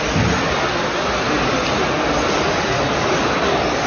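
1:10 RC touring cars racing: the high whine of their electric motors rising and falling as the cars accelerate and brake, over a steady background hubbub.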